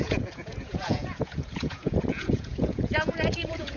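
Several people's voices talking over one another, with a higher-pitched call about three seconds in, amid short knocks.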